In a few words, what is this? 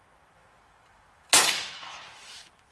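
air rifle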